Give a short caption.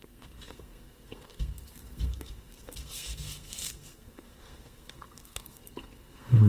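Close-miked chewing of roasted red potatoes and onions, with small wet mouth clicks and soft low thuds, and a fork tapping and scraping on a plastic plate.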